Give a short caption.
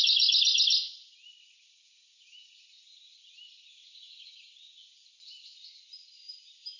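Siberian blue robin singing.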